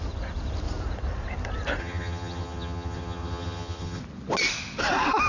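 A golf driver striking a teed ball: a single sharp crack a little under four and a half seconds in, loud enough that onlookers call it an amazing sound.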